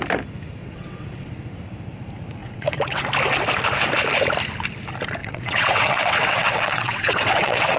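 Water pouring, trickling and splashing as a muddy toy car is rinsed clean, in two spells of a few seconds each after a brief splash at the start.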